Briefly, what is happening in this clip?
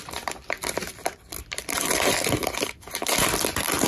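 Plastic wrapper of a trading-card pack being crinkled and torn open by hand, a stubborn wrapper that is hard to get open. Irregular crackling.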